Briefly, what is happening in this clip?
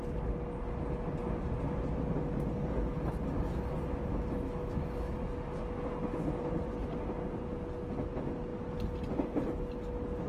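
Onboard running sound of a Tobu 30000 series electric train, recorded in motor car MoHa 33609, at steady speed. Wheels rumble on the rail under a steady hum that holds one pitch.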